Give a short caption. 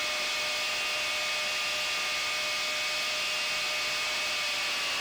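Quadcopter motors and propellers whining close to the onboard camera, a steady pitched hum that rises briefly in pitch several times as the drone speeds up.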